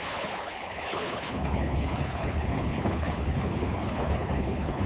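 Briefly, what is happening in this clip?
Long Island Rail Road M7 electric train passing close by at speed: a loud rush of wheels on rail and moving air that comes on suddenly.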